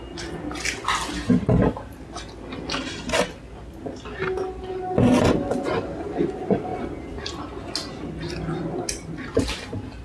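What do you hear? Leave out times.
Tableware sounds at a meal: clay cups and plates knocking and clinking on a wooden table among the small clicks of eating samosas, with three much louder knocks spread through.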